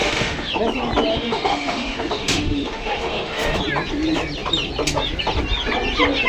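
Many caged birds calling at once: a steady chatter of short, high chirps over lower clucking of fowl, with a sharp click about two seconds in.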